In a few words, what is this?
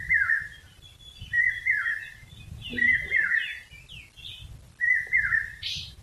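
bird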